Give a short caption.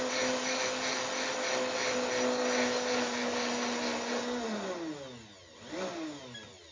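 Sewing-machine motor driving a homemade flexible-shaft rotary tool.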